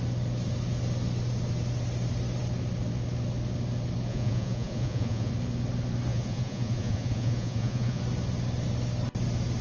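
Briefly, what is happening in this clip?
Light airplane's piston engine and propeller droning steadily, heard inside the cabin.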